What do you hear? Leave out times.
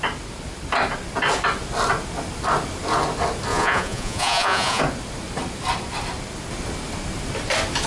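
Irregular metallic clicks, clinks and knocks as small hardware and tools are handled against an aluminium-extrusion CNC router frame.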